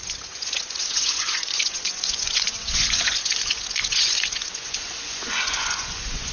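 Spring water pouring in a steady stream from a pipe spout and splashing, with hands catching the water and splashing it over a face.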